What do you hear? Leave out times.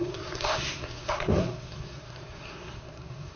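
A utensil stirring and scraping in a pan of creamy orzo carbonara.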